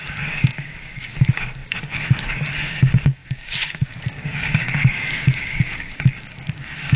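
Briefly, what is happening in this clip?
Skis running through deep powder snow: a steady hiss with a dense run of irregular thumps and knocks as the skis bounce through the turns.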